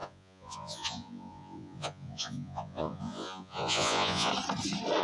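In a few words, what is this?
book pages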